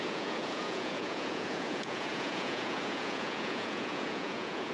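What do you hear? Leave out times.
Steady, unbroken rush of ocean surf breaking on a sandy beach.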